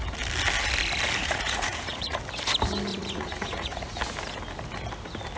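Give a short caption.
Ducklings pecking feed from a plastic basin: faint, rapid tapping of their bills on the plastic.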